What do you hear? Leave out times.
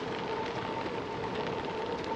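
Gravel bike tyres rolling over a trail covered in dry fallen leaves: a steady crackling rustle full of small clicks, with a faint steady hum underneath.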